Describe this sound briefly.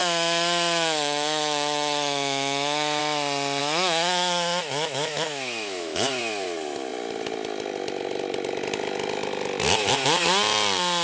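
Ported Husqvarna 390 XP two-stroke chainsaw making test cuts through a log.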